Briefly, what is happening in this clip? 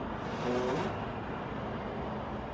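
Steady low rumble of engines and traffic.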